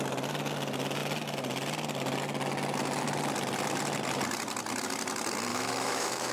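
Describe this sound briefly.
Supercharged, alcohol-injected V8 of a drag boat idling with a steady, even note.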